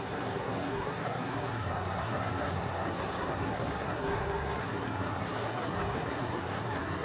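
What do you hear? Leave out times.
Scania 143H tractor unit's 14-litre V8 diesel running as the truck drives past.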